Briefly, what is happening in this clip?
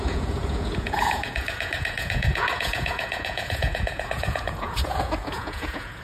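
White stork clattering its bill.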